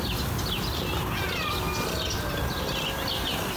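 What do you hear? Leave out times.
Ginger tabby cat purring steadily as it is stroked, a low continuous rumble.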